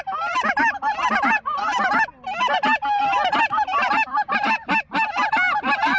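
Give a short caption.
Loud chorus of many geese honking and clucking at once, short calls overlapping without a break.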